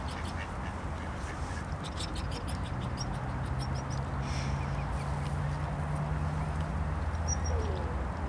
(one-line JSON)
{"title": "Limerick City, Co. Limerick, Ireland - by the wetlands observation platform", "date": "2014-07-18 14:32:00", "description": "birds, dogs, people, some traffic noise in the background. Aircraft passing.", "latitude": "52.66", "longitude": "-8.65", "altitude": "1", "timezone": "Europe/Dublin"}